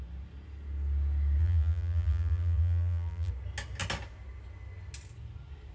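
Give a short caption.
Small hand tools clicking and scraping on a laptop lid's hinge bracket.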